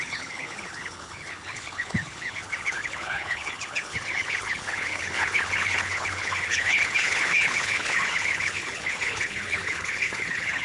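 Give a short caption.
A large flock of young domestic ducks calling all at once.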